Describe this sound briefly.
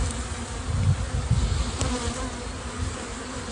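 Honeybees humming and buzzing in a steady drone over an open hive, with a low irregular rumble underneath.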